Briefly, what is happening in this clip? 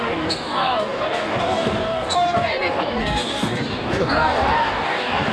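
A basketball bouncing on a hardwood gym floor amid the chatter of a crowd, in the echo of a large gymnasium.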